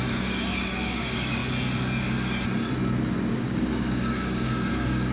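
Angle grinder grinding on a steel pipe joint over a steady low machine hum. The grinding hiss stops about two and a half seconds in, leaving the hum.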